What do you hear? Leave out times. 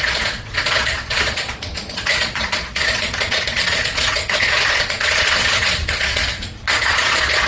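Aerosol spray-paint can being shaken hard, its mixing ball rattling in fast, dense clicks.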